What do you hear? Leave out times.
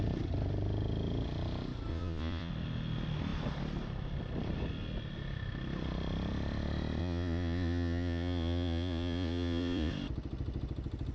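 Motorcycle engine heard from the rider's own bike, its pitch rising with acceleration and dropping back at each gear change, several times over.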